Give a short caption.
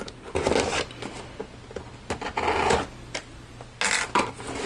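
Packing tape being cut and pulled off a cardboard shipping box.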